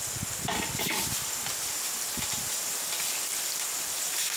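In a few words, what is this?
pouring water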